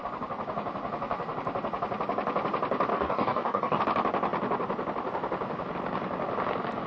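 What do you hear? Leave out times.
Boeing CH-47 Chinook helicopters' tandem rotors beating rapidly as they approach and come in low to land.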